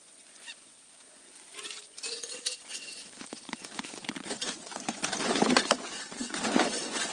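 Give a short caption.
An ice scoop clearing slush and broken ice from an ice-fishing hole.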